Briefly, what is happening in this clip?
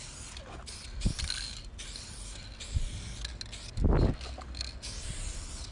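Aerosol spray paint can hissing in short and longer bursts that start and stop many times as letters are sprayed on a wall, with a few low thumps.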